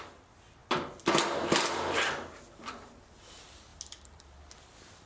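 Milwaukee Fuel cordless drill driver running a screw into the sheet-steel cabinet panel in short bursts between about a half and two seconds in, followed by a few light clicks.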